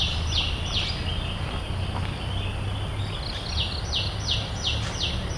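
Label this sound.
animal call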